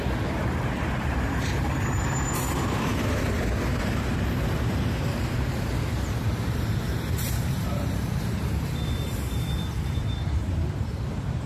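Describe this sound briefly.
Street traffic.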